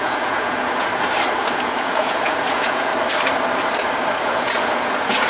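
Steady background hum broken by a scattered run of sharp clicks and light metallic clinks, starting about two seconds in, the loudest near the middle.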